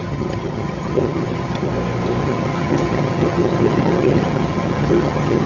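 Aquarium water bubbling and gurgling from air bubbles rising up a tube in the tank, over a steady low hum.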